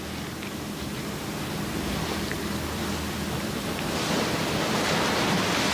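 Steady hiss of background noise with a few faint clicks, growing louder and brighter in the last couple of seconds.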